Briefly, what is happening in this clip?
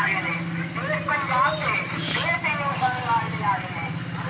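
Indistinct voices in the background over a steady low engine hum.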